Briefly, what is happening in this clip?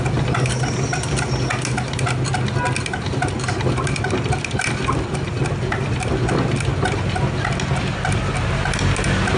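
Coil-winding jig turning as enamelled copper wire is wound onto its plastic coil former, with a fast, uneven ticking over a steady low hum.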